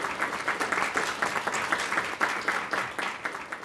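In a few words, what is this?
audience applause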